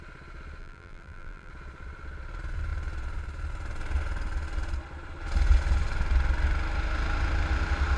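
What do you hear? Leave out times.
Doodle Bug mini bike's small single-cylinder engine running steadily under way, with wind rumbling on the microphone.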